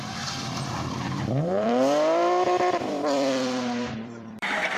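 Rally car engine running low through a hairpin, then revving hard in a sharp rising sweep about one and a half seconds in as it accelerates out of the bend, held high and then wavering as it pulls away. Near the end the sound cuts abruptly to a noisier car sound.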